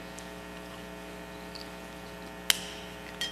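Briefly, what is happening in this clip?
Steady electrical mains hum from the church sound system.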